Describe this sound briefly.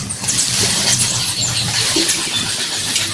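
Outdoor ambience with birds chirping faintly over a high hiss.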